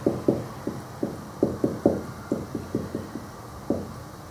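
Light, irregular taps of chalk on a blackboard as writing goes on, about three taps a second.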